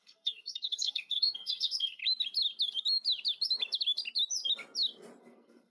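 Kecial kuning (a white-eye) giving a fast, tightly packed run of high chirps, its 'ciak' call, for about four and a half seconds before it stops around five seconds in. A soft, lower rustle follows near the end.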